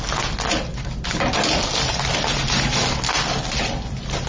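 The clear plastic film covering a diamond painting canvas crinkling and crackling as the canvas is handled and pressed flat by hand, with one sharper crackle about three seconds in.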